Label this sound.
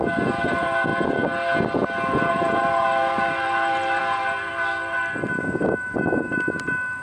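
train horn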